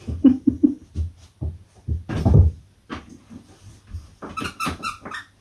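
Springer spaniel puppy playing in a fabric toy basket and tugging at plush toys: irregular scuffles, rustles and soft knocks, with a few short puppy grunts about half a second in.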